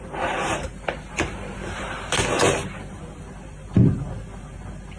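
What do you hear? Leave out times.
Electric hand blender with a whisk attachment running with a steady motor hum, whipping a white mixture in a plastic jug.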